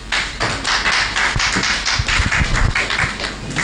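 Handling noise on a handheld microphone as it is moved and set at a lectern: an irregular run of rustles and taps over about three seconds, with a few low thumps.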